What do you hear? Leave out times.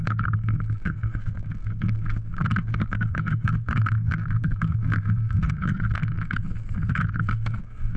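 Dense, irregular rattling and knocking from an action camera on a rotating boom mount on a mountain bike being ridden over rough trail, over a steady rumble and hum.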